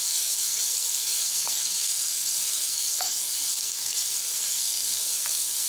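Ground beef sizzling as it is stir-fried with garlic and onion in a non-stick wok, being browned until it changes colour. A wooden spatula scrapes and taps the pan a few times.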